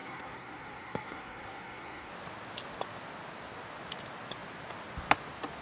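Scattered small clicks and ticks, with one louder click and thud about five seconds in, from straps and buckles being undone on a dry bag strapped to a motorcycle's rear rack. A steady background hiss runs underneath.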